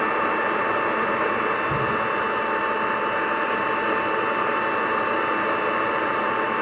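A machine running steadily: an even rushing noise with constant high whines, unchanging throughout.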